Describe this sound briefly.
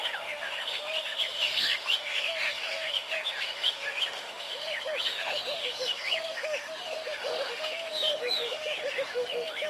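A dense chorus of many small birds chirping and calling without pause, with a lower, continuous wavering call running underneath.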